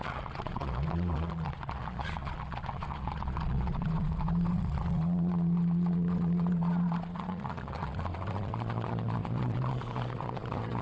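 Hooves of a group of horses clip-clopping in a fast, dense patter, with a loud low droning tone underneath that rises and dips.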